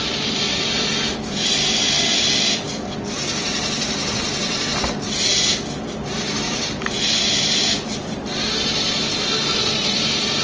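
LEGO Mindstorms NXT 2.0 pen plotter at work: its NXT servo motors and plastic gear trains whir in a series of runs, a few seconds each, with brief pauses and changes in pitch between moves as the pen is driven across the paper. Two shorter runs, about a second in and about seven seconds in, are louder and higher.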